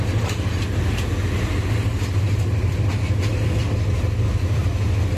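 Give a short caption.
Parabat Express passenger train running on the rails: a steady, loud, heavy rumble of wheels and carriages with some clickety-clack.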